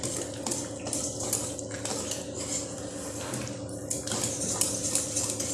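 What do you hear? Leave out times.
Wire whisk beating a wet semolina and curd batter in a stainless steel bowl.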